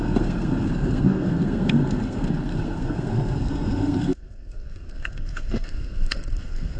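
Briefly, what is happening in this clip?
Underwater sound picked up by a diving camera: a steady wash with surges of bubbles from scuba regulator exhalations.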